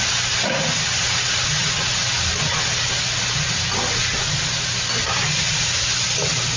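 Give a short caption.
Vegetables sizzling in a hot kadai just after water has been poured in, the hiss slowly dying down. A spatula scrapes and knocks against the pan now and then as the food is stirred.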